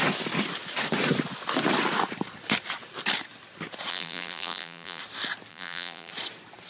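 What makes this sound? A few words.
snow crunching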